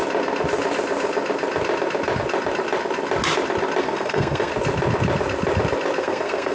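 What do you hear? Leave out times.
Several electric fans running together: a steady motor hum with the whir of spinning blades. A couple of sharp clicks and a few low thuds break in along the way.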